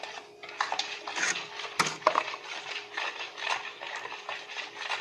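A plastic spoon stirring warm water in a plastic bowl, with a run of quick strokes against the bowl and a sharp knock about two seconds in.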